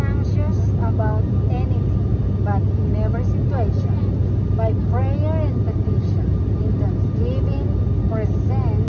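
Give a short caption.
Airliner cabin noise in flight: a loud, steady low drone of engines and airflow, with a woman's voice speaking over it.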